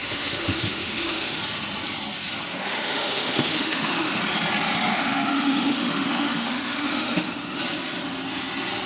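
Model railway locomotive running along the layout's track on test: a steady electric motor hum with wheel rumble, a little louder in the middle.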